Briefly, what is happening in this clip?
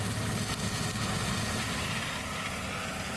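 John Deere X9 1100 combine harvester running steadily while harvesting corn, a continuous heavy engine drone.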